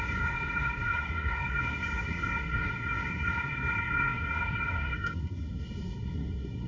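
Railroad crossing warning bell ringing in a fast, even repeating pattern, then cutting off abruptly about five seconds in as the crossing gates start to rise after the train has cleared. A steady low rumble continues underneath.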